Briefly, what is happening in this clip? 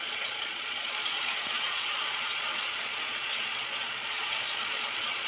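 Marinated beef pieces deep-frying in hot oil in a kadai: dense sizzling and crackling that starts suddenly as the pieces go in.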